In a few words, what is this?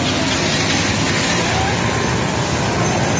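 road traffic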